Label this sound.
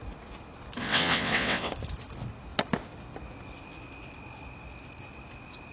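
puppy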